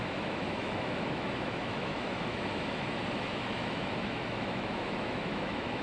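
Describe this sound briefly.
Steady rushing noise of a subway train standing at an underground platform with its doors open, from its air-conditioning and ventilation running.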